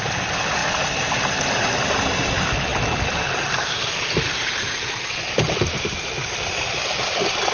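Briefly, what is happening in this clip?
Electric drill with a mortar-mixing paddle running steadily, stirring liquid polymer and modifier in a large plastic bucket, with a few short knocks of the paddle or bucket.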